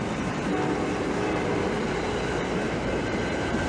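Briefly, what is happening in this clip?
Passenger train passing close by.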